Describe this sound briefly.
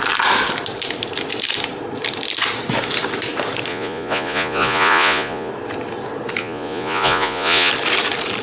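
Paper, cardboard and plastic packaging being handled.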